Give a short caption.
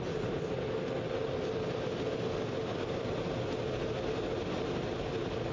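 Car wash tunnel air dryers blowing, heard from inside the car's cabin: a steady drone with a constant hum running through it.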